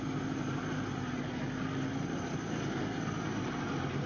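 Off-road 4x4's engine running steadily as it drives slowly along a rutted dirt track, with a faint steady whine that fades out about two seconds in.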